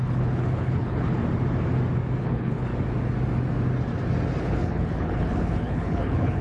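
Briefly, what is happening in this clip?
Ferry's engines droning with a steady low hum on the open deck, mixed with wind buffeting the microphone and the rush of water.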